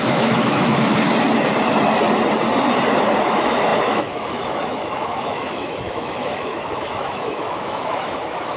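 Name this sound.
diesel train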